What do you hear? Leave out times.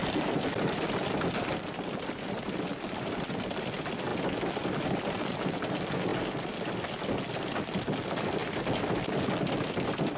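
Hail and rain pelting down in a dense, steady patter.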